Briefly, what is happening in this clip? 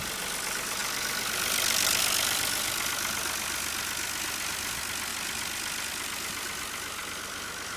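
1974 Long 350 diesel farm tractor engine running steadily at idle, heard at its lengthened vertical exhaust stack.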